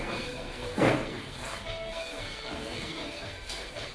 中華人民共和國上海黃浦區 - In the restaurant
from Laoximen Station to South Xizang Road Station, Binaural recordings, Zoom H6+ Soundman OKM II